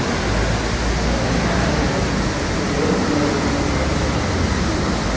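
Steady outdoor rushing noise with a heavy low rumble.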